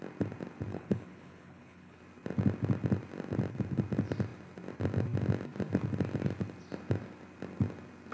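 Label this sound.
computer mouse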